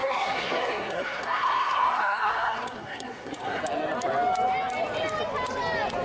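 Many overlapping voices of a street crowd talking and calling out, with no words that can be made out, dropping briefly about halfway through. Horses' hooves clop on the asphalt underneath as a horse-drawn wagon and riders pass.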